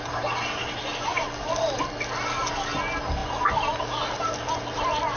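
Light handling sounds of kimbap being made on a bamboo rolling mat: soft pats and rustles of filling, then small clicks of the bamboo slats as the roll is pressed, with one sharper click a little past the middle. Faint voices murmur underneath.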